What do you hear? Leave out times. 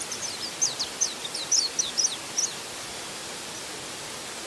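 Steady rush of a waterfall plunging into its pool. Over it a bird sings three phrases of quick, high, down-slurred notes.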